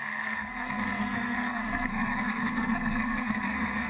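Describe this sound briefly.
Mini jet boat's engine running steadily at speed.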